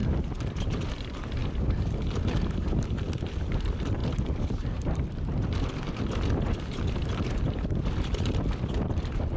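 Wind rushing over the microphone of a camera on a downhill mountain bike ridden fast over dirt, a steady rush with many short clicks and rattles from the bike running through it.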